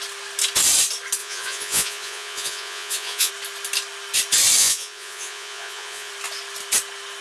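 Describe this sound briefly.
Intermittent knocks and clatter of gym equipment assembly work.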